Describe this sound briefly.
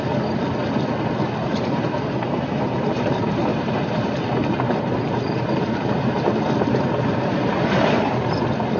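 Car tyres rolling over a gravel road, heard from inside the cabin: a steady, dense rumble of road noise.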